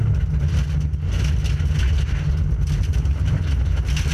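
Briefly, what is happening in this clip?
Volvo 940 rally car's engine running hard under load, heard from inside the cabin, with loud road noise and frequent short knocks as gravel and bumps hit the underbody.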